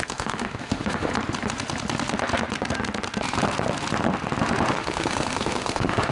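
Paintball markers firing rapid strings of shots, the pops overlapping at many a second.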